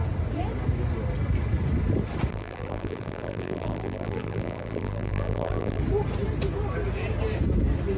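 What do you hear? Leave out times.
Mixed chatter of a small group of people close by, over the low, steady idle of a coach's engine.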